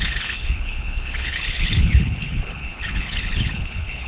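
Open-air lake ambience: wind rumbling on the microphone under a steady high insect drone, with three brief hissing rustles about a second and a half apart.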